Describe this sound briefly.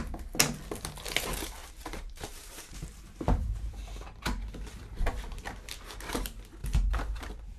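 Cardboard hobby box of Panini Prizm Draft Picks basketball cards being picked up, handled and opened by hand: a steady run of irregular rustles, scrapes and knocks.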